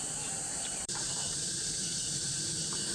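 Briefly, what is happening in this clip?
Steady, high-pitched chorus of insects, with a few short slurps of soup from a ladle.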